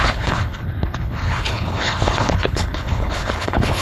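Rustling and scattered clicks of a phone being handled, its microphone rubbing against clothing.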